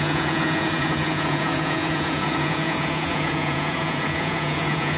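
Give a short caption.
Countertop blender running steadily at one speed, puréeing cucumber, oats, honey and olive oil into a thin liquid, its motor giving a steady low hum under the whir.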